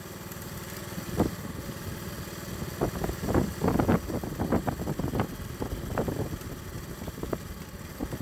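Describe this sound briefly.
Small motorcycle engine running while riding along a road, with uneven rushing wind noise on the microphone that swells and eases.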